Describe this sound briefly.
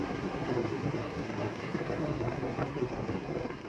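Small fishing boat's engine running steadily with a constant hum.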